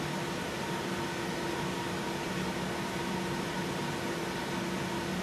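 Ventilation fan running steadily, a constant rush of air with a steady hum and a few faint fixed tones.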